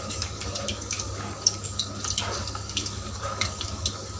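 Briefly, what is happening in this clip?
Onion pakoras in gram-flour batter deep-frying in hot oil in a kadhai: a steady sizzle with frequent crackles and pops.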